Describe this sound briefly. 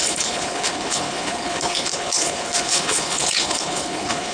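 Silicone spatula folding macaron batter in a glass bowl: scattered wet squelches and short scrapes against the glass as the batter is pressed and folded.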